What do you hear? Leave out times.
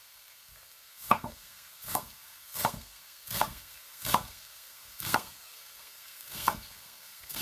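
Kitchen knife chopping an onion on a wooden cutting board.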